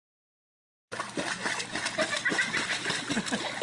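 Silence for about a second, then water splashing in a swimming pool as a puppy paddles at the wall, with people's voices.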